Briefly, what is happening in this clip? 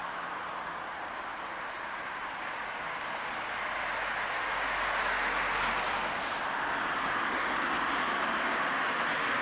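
Road traffic: a steady run of cars and other vehicles passing one after another, the tyre and engine noise swelling and fading as each goes by.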